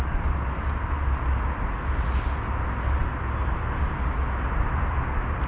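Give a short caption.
Wind buffeting the microphone in a steady low rumble, with a couple of faint clicks.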